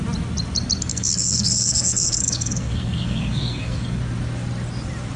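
An insect stridulating in the meadow grass: a high, rapidly pulsed trill lasting about two seconds, starting just under half a second in, over a faint steady low rumble.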